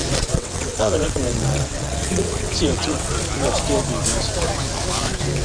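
People talking, with no words the recogniser could make out, over a steady low rumble.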